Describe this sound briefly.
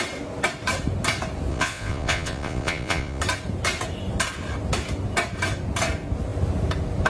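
Kottu roti being chopped on a flat iron griddle with a pair of metal blades.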